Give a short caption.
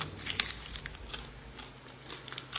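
A person biting and chewing crispy roasted chicken.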